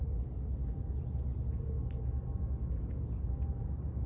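Small birds calling in short, high, arched chirps, repeated every second or so, over a steady low rumble.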